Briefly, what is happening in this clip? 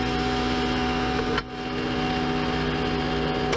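Small gasoline engine of a Ruggedmade 22-ton hydraulic log splitter running steadily.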